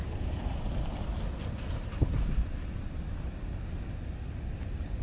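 Wind buffeting the microphone in a steady low rumble, with surf breaking in the background.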